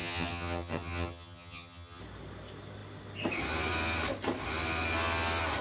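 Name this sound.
sewing machine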